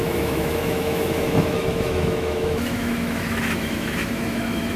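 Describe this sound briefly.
Diesel engines of asphalt paving machinery (paver, dump truck, roller and skid steer) running steadily with a constant hum.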